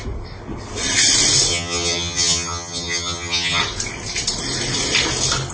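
Kitchen tap running into a sink, with hands rinsed under the stream. The water comes on about half a second in, loudest just after, and stops near the end.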